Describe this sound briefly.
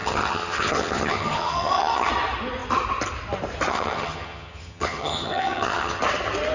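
Pickleball paddles striking a plastic ball and the ball bouncing on a hard court, many sharp pops scattered irregularly, in a large indoor hall.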